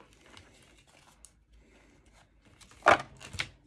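A stack of Pokémon trading cards being handled and put into a cardboard storage box: faint light ticks at first, then two short, louder rustling clacks of the cards a little after three seconds in.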